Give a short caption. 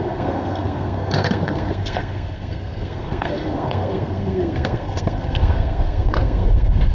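Skatepark ambience: distant voices with occasional sharp clacks of skateboards on concrete.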